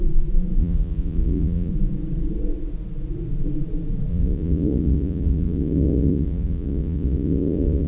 wengen, silence and bell at night
in the night, a little wind, a distant cricket, a church bell, silence
soundmap d - social ambiences and topographic field recordings